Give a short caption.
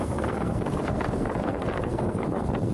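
Wind buffeting the microphone: a loud, continuous low rumble that flutters with the gusts.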